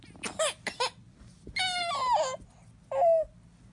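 A six-month-old baby's high-pitched vocalizing: a few short sounds about half a second in, then a longer gliding squeal about two seconds in and a shorter falling one about a second later.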